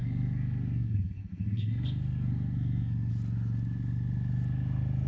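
A steady low engine drone, dipping briefly about one and a half seconds in.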